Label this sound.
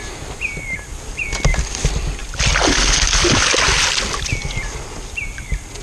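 fish splash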